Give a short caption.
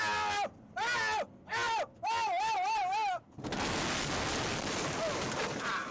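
Over a low vehicle hum, a person screams in four high-pitched bursts, the last one wavering up and down.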